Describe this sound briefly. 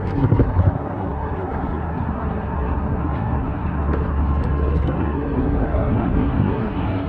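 City street traffic: motor vehicles pass one after another, each swelling and fading.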